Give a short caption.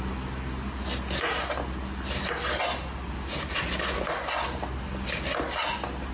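Kitchen knife dicing cucumber strips on a wooden cutting board.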